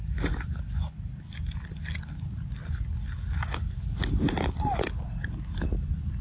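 Long-tailed macaque chewing soft papaya: a run of small wet clicks and smacks that gets denser and louder about three and a half seconds in, over a steady low rumble.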